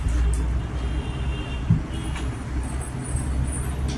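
Mutton curry poured from a small bowl onto rice on a plate, then fingers mixing rice and curry, giving soft wet handling sounds with a small knock just under two seconds in. Under it runs a steady low background rumble like distant traffic.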